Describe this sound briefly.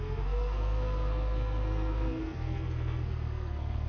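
JCB backhoe loader's diesel engine running, heard from inside the cab as the machine drives, its pitch rising and falling as the revs change.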